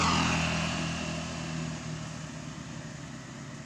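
A motor vehicle's engine running, loudest at the start and fading away.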